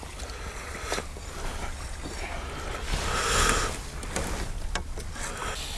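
Wind rumbling on the microphone and water lapping at the bank, with a few sharp clicks and a brief louder rush of noise a little past the middle.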